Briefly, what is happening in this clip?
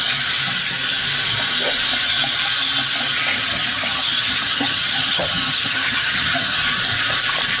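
Bathroom sink faucet running in a steady stream, with light splashing in the basin.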